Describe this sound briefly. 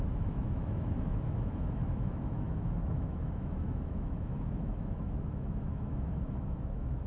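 Cabin sound of a Ford Ranger pickup on the move, heard from the driver's seat.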